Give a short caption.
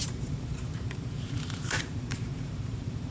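Tarot cards being handled and laid on the spread: a few short, sharp card clicks and taps.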